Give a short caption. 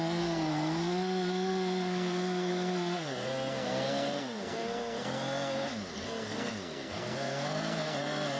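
Two-stroke chainsaw cutting into a western red cedar log, its engine revving up and dropping back over and over as it makes short carving cuts.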